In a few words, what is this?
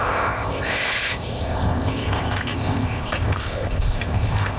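bird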